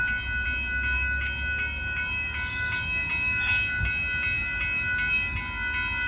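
Railroad grade crossing warning bell ringing steadily, about three strikes a second, over a low rumble.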